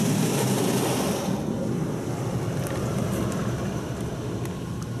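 Car wash rinse water spraying onto the car, heard from inside the cabin, cutting off about one and a half seconds in. A quieter steady low noise remains, with a few light ticks.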